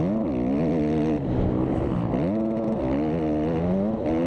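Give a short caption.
Dirt bike engine heard close up from the bike itself, revving up and dropping back over and over as the rider works the throttle and gears around the track.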